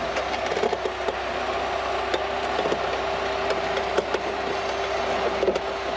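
Rock crawler buggy's engine running at a low crawl as it works its tires up a sandstone ledge, with a steady whine and scattered sharp clicks from the tires and chassis on the rock.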